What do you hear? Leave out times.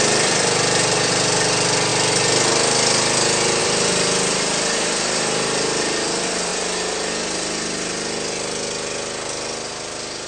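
John Deere D120 riding mower's Briggs & Stratton Intek engine running steadily, its decompression camshaft newly replaced, growing gradually fainter as the mower drives away.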